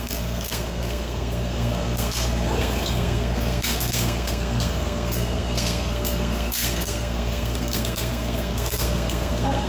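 Irregular sharp snaps, clicks and wet squishing of snow crab legs being cracked open and picked apart by hand, about a dozen scattered cracks with short gaps between them.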